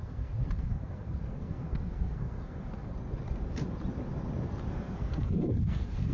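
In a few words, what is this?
wind noise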